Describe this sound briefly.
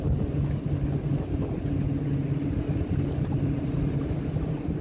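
Motorboat engines droning steadily as a line of boats passes offshore, over wind buffeting the microphone.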